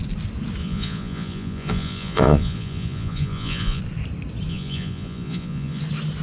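A single sharp knock on the plastic kayak about two seconds in, over faint clicks and rustles of a bass and its lure being handled.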